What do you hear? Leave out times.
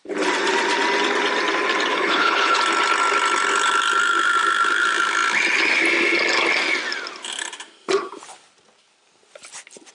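Kenwood stand mixer's food-processor attachment blending chickpeas into hummus.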